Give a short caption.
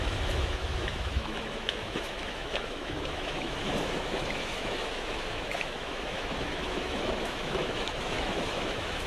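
Muddy water sloshing and splashing as elephants wallow in a mud pool, a continuous wet wash with small crackles, with wind on the microphone.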